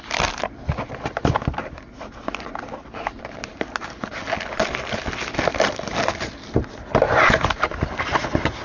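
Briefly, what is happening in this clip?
Trading-card packs being torn open and their wrappers crinkled and handled: a long run of irregular crackling and rustling.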